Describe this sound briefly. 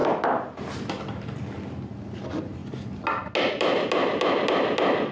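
Carpenter's hammer striking timber, knocking interlocking wooden joint pieces together: a few single knocks.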